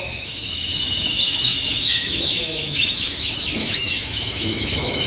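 A roomful of caged canaries chirping and singing at once: a dense, unbroken chatter of rapid trills and high chirps.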